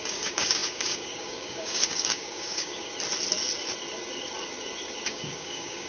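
Stick-welder arc crackling and sizzling in irregular spurts as a steel tube is welded onto a motorcycle exhaust silencer.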